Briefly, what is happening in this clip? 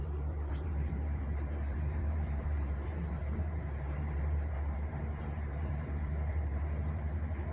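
Tour boat's motor running steadily: a constant low hum with a few steady low tones under a rushing haze.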